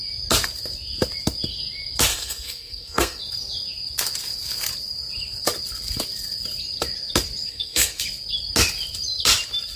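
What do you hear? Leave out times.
Tetrao Panus hatchet chopping small branches into short lengths against a log: a long series of sharp, irregular chops, some in quick runs of two or three. A steady high-pitched tone runs underneath.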